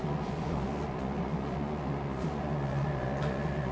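Electric commuter train heard from inside the front car while stopped at the platform: a steady hum of its onboard electrical equipment. A faint, thin high whine joins about halfway through as the train gets ready to pull away.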